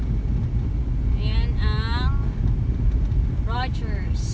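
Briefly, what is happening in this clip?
Steady low rumble of a Honda CR-V's engine and tyres heard from inside the cabin while driving on snow-covered roads.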